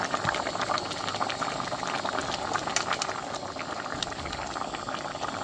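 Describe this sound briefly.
Kimchi stew at a rolling boil in a pot: a dense, steady crackle of bursting bubbles.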